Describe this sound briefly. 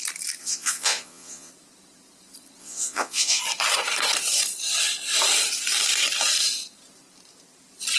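Sharp little clicks and taps of a plastic keychain figure and its metal ball chain being handled.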